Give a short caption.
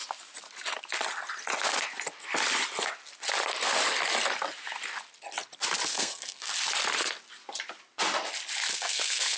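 A white paper mailer envelope being torn open by hand and its bubble-wrapped contents pulled out: tearing, crinkling and rustling of paper and plastic packaging in short, irregular bursts.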